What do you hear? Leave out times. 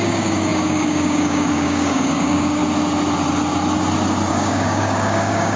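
Tata Hitachi hydraulic excavator's diesel engine running under work, with a whining tone from the hydraulics that slides up and down in pitch as the boom carries and lowers a concrete pipe.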